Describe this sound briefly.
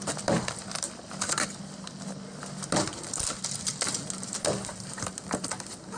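Cold Steel Trail Hawk tomahawk chopping into a thin dead tree, about three inches across.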